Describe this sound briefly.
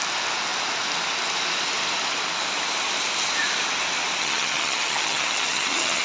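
Steady rain falling on a street and roofs.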